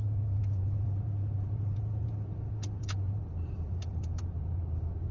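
An engine drones low and steady, its pitch dropping slightly about halfway through, with a few sharp clicks near the middle.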